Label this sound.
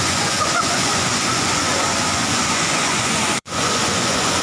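waterfall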